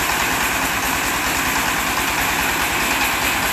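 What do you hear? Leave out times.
Engine-driven rice milling machine running steadily while milling rice: an even engine beat under a constant hiss.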